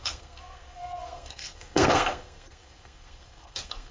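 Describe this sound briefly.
Screwdriver and small steel screws clinking against the metal of a motorcycle carburettor bank as airbox screws and their retaining clips are fitted. About a dozen sharp metallic clicks and clinks.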